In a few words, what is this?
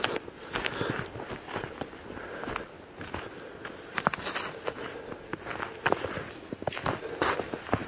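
footsteps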